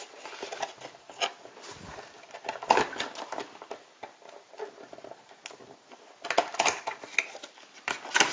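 Hands opening the top flaps of a cardboard perfume box: scattered light scrapes, taps and rustles of card, with the sharpest click about three seconds in.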